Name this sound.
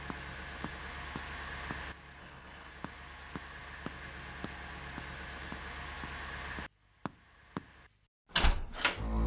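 door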